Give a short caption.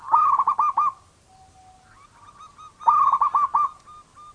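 Zebra dove (perkutut) cooing.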